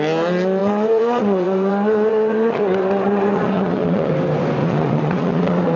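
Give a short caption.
Rally car engines revving hard, with several cars overlapping. The pitch climbs steeply through each gear and drops back at every shift or lift off the throttle, again and again.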